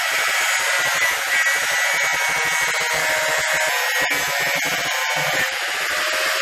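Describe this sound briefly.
Corded angle grinder running its disc into square steel tubing.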